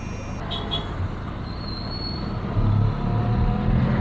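Road traffic engines running as vehicles move off, with a louder engine pulling away about three seconds in.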